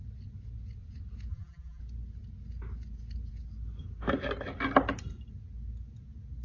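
Small fly-tying scissors snipping material at the jig, a brief cluster of crisp cuts and rustles about three and a half to four and a half seconds in.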